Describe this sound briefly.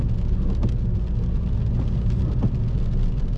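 Heavy rain drumming on a moving car, a dense patter of drops over a steady low rumble of the car on the wet road.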